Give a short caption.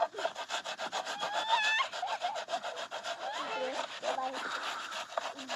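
Tomato rubbed back and forth over a hand-held metal grater into a pot: a quick, even run of rasping strokes.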